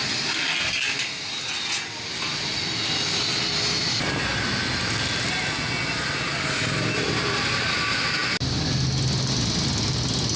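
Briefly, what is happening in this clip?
Steel sheet being handled.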